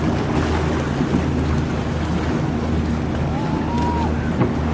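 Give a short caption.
Motorboat engine running steadily with a low throbbing drone, mixed with water wash and wind buffeting the microphone.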